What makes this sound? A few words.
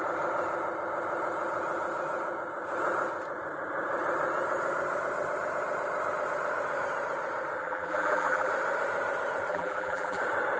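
truck motor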